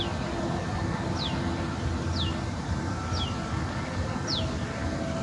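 A bird gives a short, high whistle that falls in pitch, six times at about one a second, over a steady low rumble.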